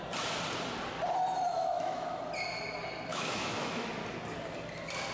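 Badminton rackets striking a shuttlecock during a rally: three sharp hits spaced a second and a half to three seconds apart, in a large hall.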